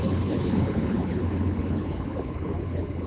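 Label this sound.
train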